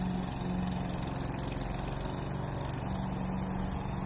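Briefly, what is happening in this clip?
Husqvarna LC118 petrol walk-behind lawn mower running steadily while being pushed through thick, long Taiwan grass, its engine holding an even note under load.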